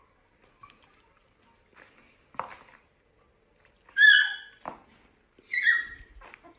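Puppy giving two short, high yips about four and five and a half seconds in, with a few faint squeaks near the start.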